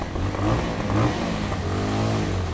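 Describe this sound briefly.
Motorcycle engine and exhaust revving in several short rising-and-falling blips over a steady low idle.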